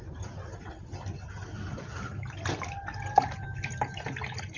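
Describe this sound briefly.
Water splashing and dripping in a plastic basin as hands scoop it over a merbuk (zebra dove) held in the water, soaking its feathers through; irregular splashes and drips.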